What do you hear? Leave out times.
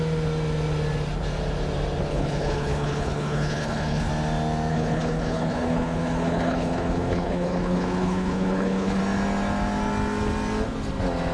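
Racing car's engine heard from inside the cockpit, running hard at full throttle.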